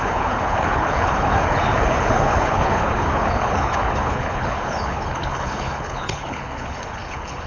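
Steady outdoor background noise with faint high chirps from small birds, and one sharp click about six seconds in.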